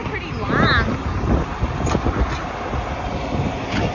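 Low running rumble of a moving farm ride train, with wind buffeting the microphone. A brief voice sound comes about a second in.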